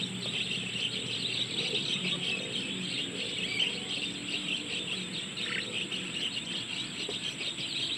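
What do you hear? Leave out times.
A dense, continuous chatter of small birds chirping, mixed with insects trilling, over a steady high-pitched whine.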